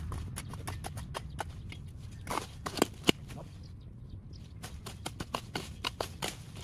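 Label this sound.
knocks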